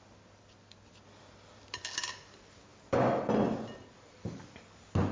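Glass mixing bowls and a spatula being handled and set down on a kitchen worktop: a light clinking about two seconds in, then hard knocks that ring briefly, two close together just after three seconds and another near the end.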